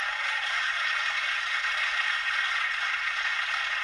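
Steady hiss of television static, the noise of a TV switched between channels.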